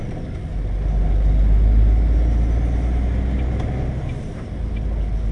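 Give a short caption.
Heavy truck heard from inside the cab: continuous low engine and road rumble that swells and eases as the truck slows through a toll booth and pulls away again.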